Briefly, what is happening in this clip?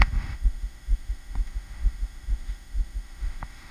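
Handling noise on a body-worn camera.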